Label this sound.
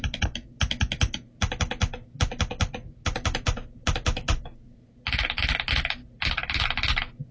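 mechanical keyboard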